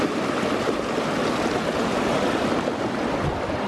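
River water rushing and splashing past the stone slabs of a low river crossing, a loud steady noise.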